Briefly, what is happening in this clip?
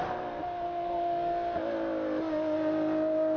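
High-revving Ferrari V12 engines, a 599XX Evo and a Daytona SP3 among them, accelerating hard past one after another on a wet track. The engine note climbs, holds high and falls away with each pass, broken sharply a couple of times, over the hiss of tyre spray.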